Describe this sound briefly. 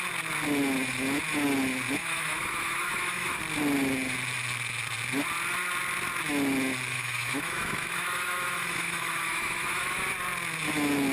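Small motorbike engine revving up and falling back again and again as it is throttled through the corners.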